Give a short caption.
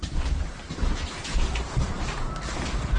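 Footsteps and irregular dull thuds as heavy sacks of used clothing are carried and set down.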